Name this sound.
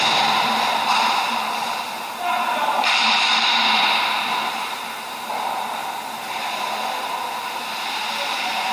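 ice skates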